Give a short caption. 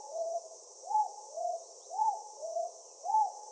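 Andaman cuckoo dove calling.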